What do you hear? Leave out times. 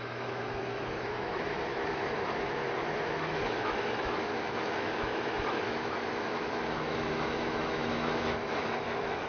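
Milling machine (a PM-727 mill) running steadily while a 7/16-inch end mill cuts a slot through a metal plate, stepped over 35 thousandths to widen the slot to half an inch.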